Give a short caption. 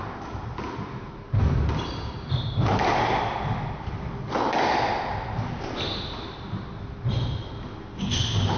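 Squash rally.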